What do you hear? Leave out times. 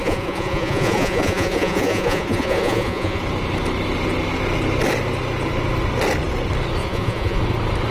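A vehicle's engine running steadily while driving over a rough, unpaved road, with several sharp knocks and rattles from bumps.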